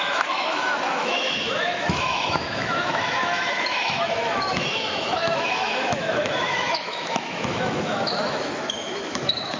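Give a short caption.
Basketball game sounds in a gym: the ball bouncing on the hardwood court, sneakers squeaking, and spectators' and players' voices and shouts, all echoing in the large hall.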